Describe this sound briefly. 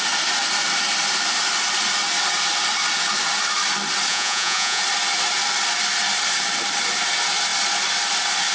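Steady hiss of steam escaping from a standing GWR 5600 class 0-6-2 tank locomotive, No. 5643, with a faint steady whistle-like tone in the hiss.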